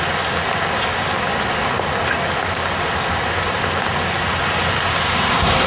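Steady rain hiss with a few scattered drop ticks, swelling into a louder rush just before the end.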